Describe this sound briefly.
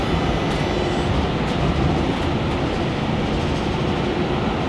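Steady rumble and rush of a passenger rail car running along the track, heard from inside the car, with a faint steady tone under the noise.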